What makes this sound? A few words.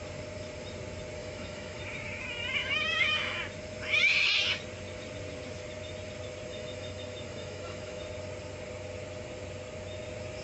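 cat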